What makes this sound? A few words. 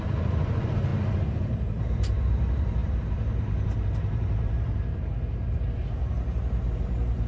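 truck engine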